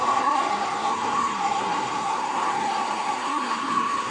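Steady machinery noise of pump motors running in a plant room: an even rushing noise with a steady whine on top.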